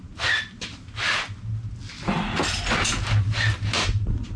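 Metal hand tools clinking and scraping on an engine block: a socket on a breaker bar worked on a main girdle nut, in a handful of short clatters, several close together in the middle, over a steady low hum.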